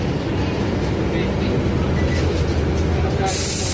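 Steady low rumble inside a moving city bus: engine and road noise. A short hiss comes near the end.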